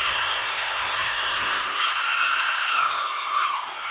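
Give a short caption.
Electric drill with a spiral auger bit boring into a timber beam to rough out a mortise, in two runs.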